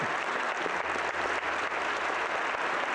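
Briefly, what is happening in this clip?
Theatre audience applauding steadily: dense, continuous clapping from a large crowd.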